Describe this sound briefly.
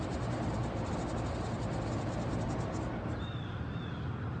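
Wren nestlings inside a nest box begging as the parent feeds them.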